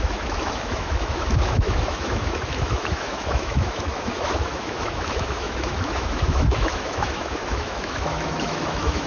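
Shallow river running steadily over gravel, a continuous rush of water, with a few low thumps, the loudest about one and a half seconds in and another about six and a half seconds in.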